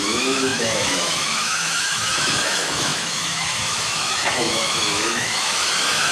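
Several Kyosho Mini-Z rear-wheel-drive RC cars racing together, their small electric motors making a high whine. The overlapping pitches keep rising and falling as the cars accelerate and brake through the corners.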